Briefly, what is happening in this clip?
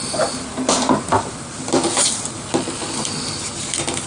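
Scissors snipping through a plastic retort pouch of warmed meatballs to open it, with the packaging crinkling as it is handled: a long run of sharp, irregular clicks and rustles.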